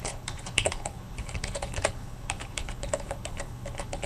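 Typing on a computer keyboard: irregular runs of keystroke clicks with short pauses between them, over a steady low hum.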